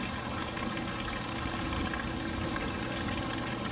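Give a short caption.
Steady rush of running water in a polar bear pool.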